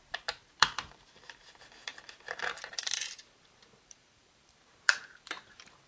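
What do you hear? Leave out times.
Scattered clicks, taps and knocks of a cassette recorder being taken apart by hand: its plastic case and metal tape mechanism knocking as they are handled.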